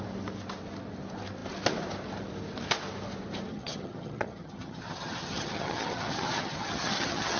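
Cardboard boxes pushed and scraped across stone street paving, making a rising rough hiss in the second half. It follows a few sharp knocks.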